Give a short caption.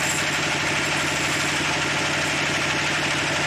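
Log band saw cutting through a teak log: the saw's motor and the blade running steadily through the wood, a loud, continuous machine noise.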